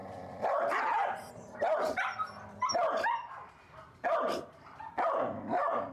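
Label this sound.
dog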